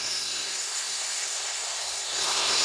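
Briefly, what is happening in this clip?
Cordless drill spinning a 3/4-inch spade bit into the thin plastic of a refrigerator's control housing with light pressure: a steady motor whine.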